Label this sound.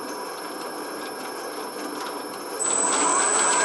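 milling machine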